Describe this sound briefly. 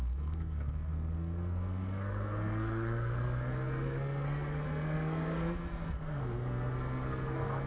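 Mazda MX-5's four-cylinder engine pulling downhill.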